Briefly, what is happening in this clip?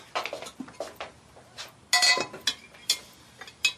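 Dishes and cutlery clinking on a dinner table: a run of light taps and clicks.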